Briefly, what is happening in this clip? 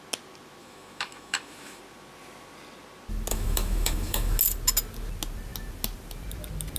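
Plastic model-kit parts giving a few sharp clicks as they are pressed together.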